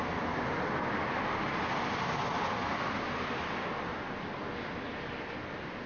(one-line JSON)
{"title": "淡金公路, 新北市石門區德茂里 - In the bus station", "date": "2016-04-17 07:37:00", "description": "In the bus station, Traffic Sound\nZoom H2n MS+XY", "latitude": "25.28", "longitude": "121.52", "altitude": "18", "timezone": "Asia/Taipei"}